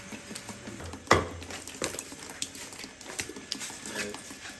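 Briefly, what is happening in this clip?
Meat cleaver chopping goat carcasses on a wooden log chopping block.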